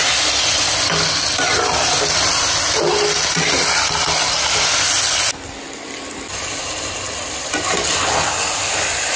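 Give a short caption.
Chicken pieces frying in masala in a metal kadhai, sizzling while a flat metal spatula stirs them, scraping and clinking against the pan.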